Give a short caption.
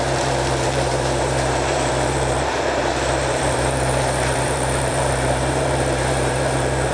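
Walking excavator's diesel engine running hard while its forestry mulcher head shreds brush: a steady machine drone under a dense grinding, chopping noise.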